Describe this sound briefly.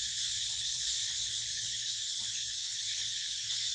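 A steady, loud, high-pitched insect chorus that drones on without a break.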